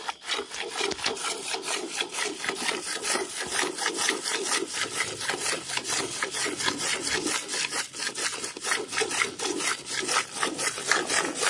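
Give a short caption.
Milk squirting from a cow's teats into a pail during hand milking: a fast, steady rhythm of swishing strokes from alternating hands.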